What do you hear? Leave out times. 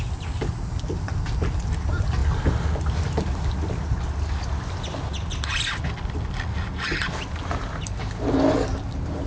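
Water lapping against a plastic fishing kayak's hull under a steady low rumble, with a few brief splashes and knocks scattered through.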